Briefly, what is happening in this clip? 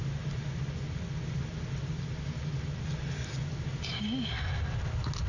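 Sparse, light clicks and taps of small craft tools handled on a work surface, over a steady low hum.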